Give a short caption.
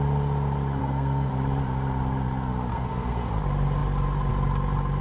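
Yamaha motorcycle engine running at low road speed, its pitch dipping, rising and falling with the throttle.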